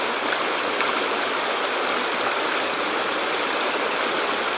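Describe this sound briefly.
Shallow stream water rushing and splashing over and around rocks, a steady rush without a break.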